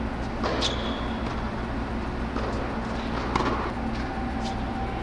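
Tennis ball struck by racquets and bouncing on an indoor hard court during a rally: a few sharp pops spread irregularly, with a brief high squeak about half a second in. Under it runs a steady low hum from the air-supported dome's blowers.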